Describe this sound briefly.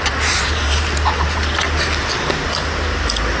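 Eating sounds: scattered sharp clicks of chopsticks and a bowl, with mouth sounds, over a steady low rumble.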